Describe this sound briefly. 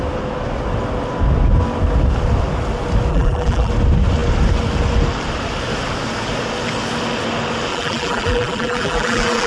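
Soviet ZiU-9 trolleybus approaching and passing close.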